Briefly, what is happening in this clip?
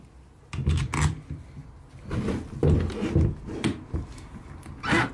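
Gloved hands fitting a wooden tool handle into a cordless drill's keyless chuck.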